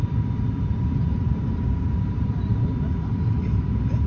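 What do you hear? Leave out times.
Steady cabin rumble of an ATR turboprop airliner's engines and propellers in flight on approach, with a thin high tone held constant above it.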